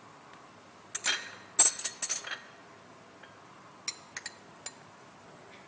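Metal ladle clinking against a cooking pot while skimming the foam off simmering soup: one clink about one and a half seconds in, a quick run of ringing clinks just after, and a few lighter taps near the end.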